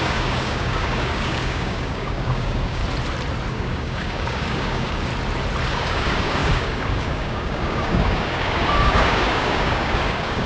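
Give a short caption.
Sea waves breaking and washing onto a beach.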